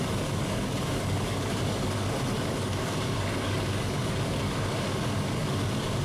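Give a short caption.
Steady rush of air around the ASK 21 glider's canopy on aerotow, heard from inside the cockpit, with the low drone of the tow plane's propeller engine ahead. The sound holds even throughout, without any change in pitch or loudness.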